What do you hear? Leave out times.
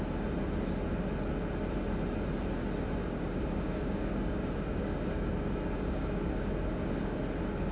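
Steady drone of an idling vehicle heard from inside its cab: an even hum with a few constant tones that does not change.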